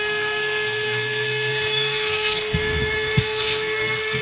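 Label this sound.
rotary tool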